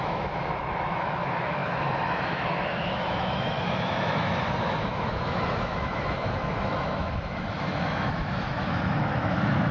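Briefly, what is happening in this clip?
Airliner engines running steadily at an airport.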